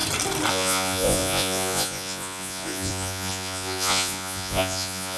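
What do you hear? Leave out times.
Vegetable Manchurian balls sizzling as they deep-fry in hot oil in a kadai, a steady hiss broken by scattered crackles and pops as more balls are dropped in.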